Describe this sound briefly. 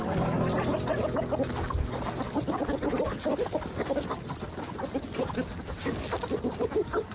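A flock of chickens clucking continually while they peck at scattered feed, many short clucks overlapping.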